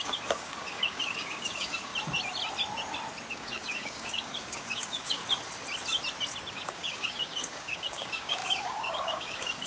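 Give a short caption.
A brood of chicks peeping continuously with short, high, rapid cheeps while they feed.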